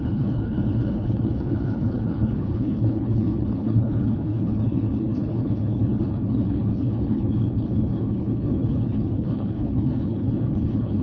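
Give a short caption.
Cabin noise of a Boeing 767-400 airliner: a steady heavy rush of jet engine and air noise.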